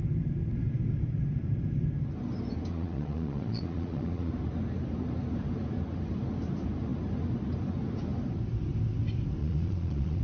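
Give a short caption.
Cabin noise inside a Boeing 777 on final approach: a steady low rumble of engines and rushing air, heard from a window seat over the wing.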